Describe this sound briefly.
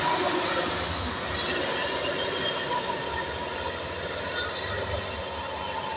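Diesel tanker truck driving past and away, its engine running with a low steady rumble that slowly fades as it moves off.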